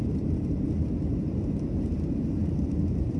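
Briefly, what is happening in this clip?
Cabin noise inside a Boeing 737-700 climbing after takeoff: the steady, even rumble of its CFM56 turbofan engines and airflow, heard from a window seat over the wing.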